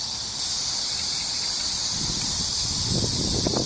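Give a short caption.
Steady chorus of insects, an even high-pitched buzz.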